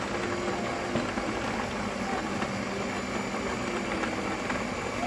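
Electric stand mixer running steadily, its wire balloon whisk beating pavlova meringue in the bowl: an even motor whir with a steady hum.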